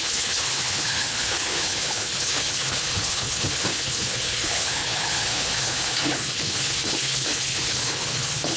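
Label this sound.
frying food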